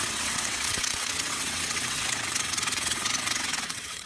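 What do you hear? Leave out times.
Cordless impact wrench hammering continuously, driving a puller's forcing screw to press a tight, pressed-on pulley off a Ford CIII power steering pump shaft.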